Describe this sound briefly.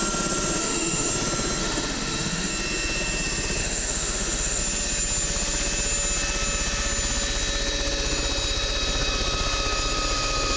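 Ultrasport 496 light helicopter running on the ground with its rotors turning: a steady engine and rotor drone with several whining tones that drift in pitch.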